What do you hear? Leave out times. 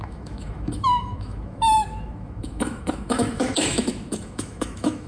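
Baby macaque giving a few short, high squeaks that slide down in pitch.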